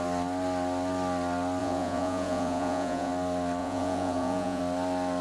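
Rivento RVN-262E backpack power sprayer's 26cc two-stroke engine running at a steady high speed, driving the pump while it sprays.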